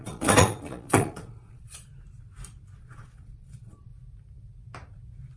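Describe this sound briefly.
Metal pliers being picked up off a bathroom countertop and handled.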